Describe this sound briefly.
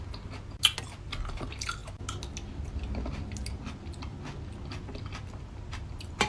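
Close-up chewing of a mouthful of crispy red grapes in a thick, creamy dessert: soft, faint mouth sounds broken by sharp, irregular crunches.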